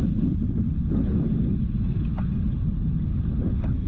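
Wind buffeting the microphone over the steady low rumble of a small fishing boat under way, with a few faint ticks in the second half.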